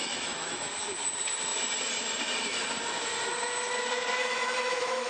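Trenitalia Vivalto double-deck passenger train and its electric locomotive rolling past, a steady rumble with a whine that grows louder from about halfway as the locomotive goes by.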